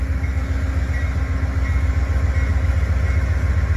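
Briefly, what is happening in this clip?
Amtrak passenger train pulling away behind a GE P42DC diesel locomotive: a loud, steady low rumble of the engine and rolling cars.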